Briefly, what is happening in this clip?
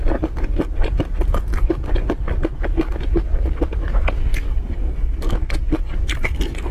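Close-miked chewing and wet mouth sounds of eating peanut sauce: a steady run of quick, irregular clicks and smacks.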